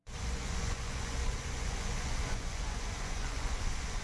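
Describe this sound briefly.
Steady road noise inside a taxi's cabin on a rain-soaked road: tyres hissing through standing water, rain and spray on the car and a low engine rumble, with two brief louder hisses of spray.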